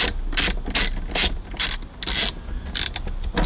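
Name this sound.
ratchet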